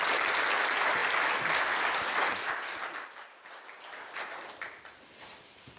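Audience applauding a speaker's introduction, steady for about three seconds, then dying away by about three and a half seconds in.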